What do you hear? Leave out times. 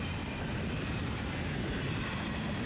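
Freight train rolling past at speed.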